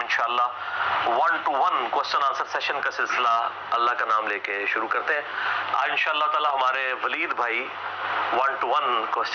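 Speech: a man lecturing without pause, over a faint steady low hum.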